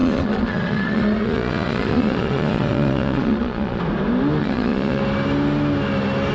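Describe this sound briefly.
Nissan Silvia S15 drift car's engine revving hard through a drift run, its pitch rising and falling as the throttle is worked.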